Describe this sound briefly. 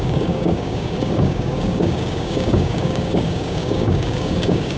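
Gale-force wind and heavy rain, a dense steady rushing noise.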